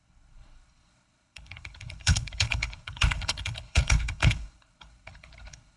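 Typing on a computer keyboard: an irregular run of key clicks, several of them sharp and loud, starting about one and a half seconds in and stopping about a second before the end.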